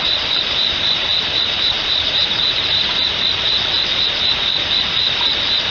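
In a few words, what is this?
insect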